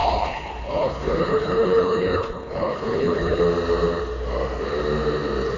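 Low vocal chanting in three long held notes, with a wavering higher tone at the very start, over a steady low hum.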